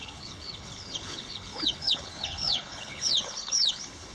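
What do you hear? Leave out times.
Outdoor birdsong.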